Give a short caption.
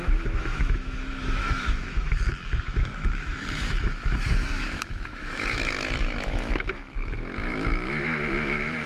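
Dirt bike engine revving up and down repeatedly while ridden hard over a motocross track, heard close up from a camera on the bike or rider. Heavy wind rumble runs underneath.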